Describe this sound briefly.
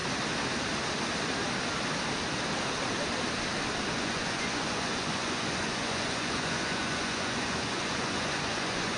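Steady rush of river water, an even noise that does not change.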